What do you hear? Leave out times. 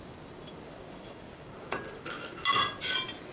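Forged iron axe heads handled on an anvil: scattered light metal clinks and taps.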